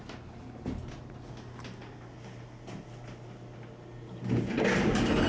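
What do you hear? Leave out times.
1970s Armor traction elevator: a low steady hum while the car runs.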